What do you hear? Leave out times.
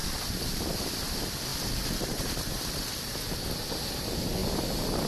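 Rough ocean surf breaking and foaming up the sand, loud and continuous, with wind buffeting the microphone.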